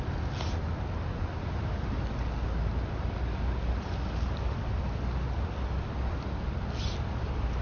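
Wind buffeting the microphone, a fluctuating low rumble, over the steady rush of flowing river water, with two brief sharp ticks, one about half a second in and one near the end.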